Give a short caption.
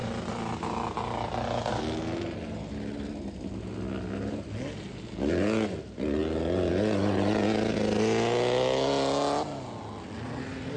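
Volkswagen-engined tubular off-road buggies racing on a dirt track. The engines rev up and drop back several times as the cars accelerate, change gear and pass by.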